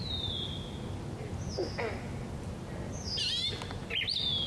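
Songbirds singing: a few separate high whistled notes, some sliding down in pitch, and a short warbled phrase, with gaps between them.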